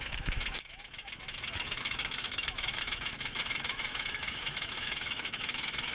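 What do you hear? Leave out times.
Wooden roller coaster train running along its track.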